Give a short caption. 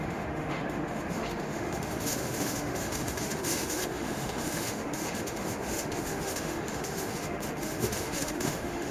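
Two boxer dogs scuffling and running on crusted snow: irregular crunches and patters of paws over a steady background noise.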